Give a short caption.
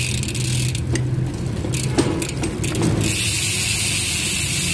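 Mountain bike rear freehub buzzing loudly as the wheel spins freely with the cranks still, its pawls ratcheting into one fast continuous buzz.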